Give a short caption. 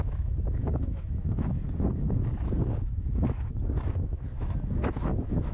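A ridden horse's hoofbeats in a steady run on sand footing, with wind rumbling on a helmet-mounted microphone.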